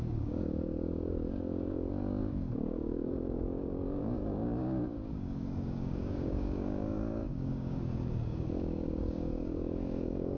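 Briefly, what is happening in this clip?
Enduro dirt bike engine being ridden, revving up and easing off over and over.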